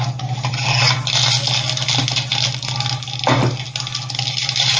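Rustling and crinkling of toy packaging (cardboard, paper and plastic wrap) being handled and pulled out of a box, over a steady low hum.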